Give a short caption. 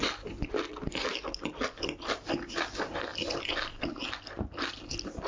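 Close-miked chewing of a mouthful of lettuce wrap with spicy stir-fried webfoot octopus, bean sprouts and rice.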